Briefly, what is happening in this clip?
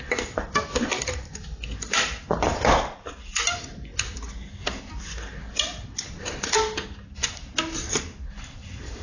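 Irregular clicks, taps and light knocks from handling a circuit board and acrylic front panel fitted with rows of toggle switches while rubber bands are stretched around them.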